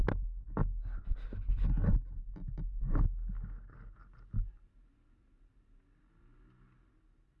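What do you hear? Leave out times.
Handling noise from a GoPro camera being moved and repositioned: rubbing against clothing and bag straps, with many sharp knocks and clunks over a low rumble.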